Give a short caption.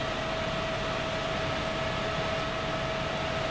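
Helicopter in flight, heard from inside the cabin: steady, loud rotor and engine noise with a constant high whine running through it.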